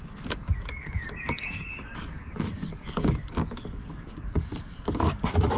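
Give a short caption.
Irregular knocks and clicks, like footsteps and handling noise.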